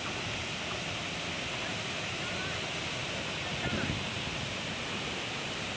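Muddy floodwater rushing steadily down a hillside, a torrent released by a water burst at a hydroelectric project, with faint voices over it.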